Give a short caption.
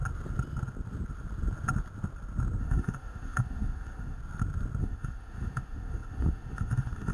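Mountain bikes rolling fast down a dirt forest trail: a steady rough rumble and rattle from tyres and frames over the ground, with wind on the microphone.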